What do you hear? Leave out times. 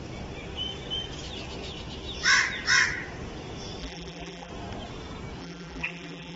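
Outdoor yard ambience with scattered bird calls: a run of about five calls, later a rapid series of short strokes.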